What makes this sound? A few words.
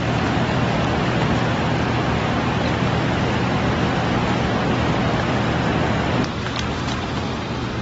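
fish splashing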